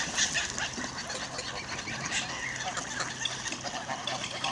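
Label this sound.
waterfowl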